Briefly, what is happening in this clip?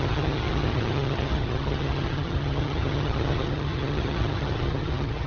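Wind buffeting the microphone in a steady low rumble, over the continuous wash of breaking surf.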